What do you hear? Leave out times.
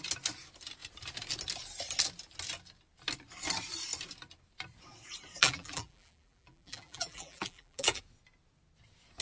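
Clothes hangers in a closet being handled, clicking and rattling against each other and the rail in irregular clusters of sharp clacks, with short pauses between clusters.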